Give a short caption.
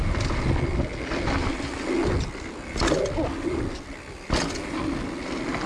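Mountain bike rolling fast over a dirt trail: steady tyre rumble and wind buffeting the microphone, with a few sharp knocks from bumps and landings.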